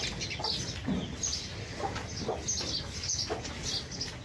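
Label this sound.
birds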